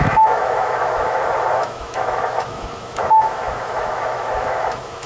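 Band noise hissing from an HF transceiver's speaker, its pitch range narrowing and changing as the operating mode is stepped. Two short beeps from the radio as its mode button is pressed.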